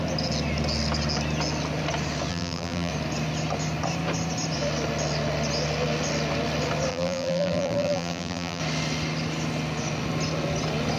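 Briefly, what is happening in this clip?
Bobcat E45 mini excavator's diesel engine running steadily as it works a flooded rice paddy.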